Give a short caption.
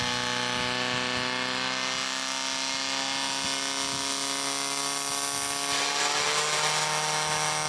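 A portable fire pump's engine running hard at high revs with a steady pitch.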